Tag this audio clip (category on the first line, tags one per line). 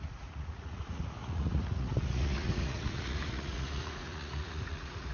Sound effects > Vehicles
car
outside
automobile
vehicle